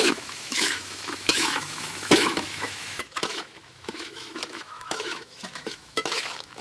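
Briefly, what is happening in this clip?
A metal spatula scraping and tossing chopped long beans, carrot and egg in a hot, sizzling wok.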